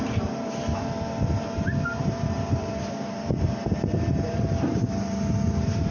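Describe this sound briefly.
Haitian SA2500 injection molding machine running, its hydraulic power unit giving a steady machine hum with several held tones over an uneven low rumble.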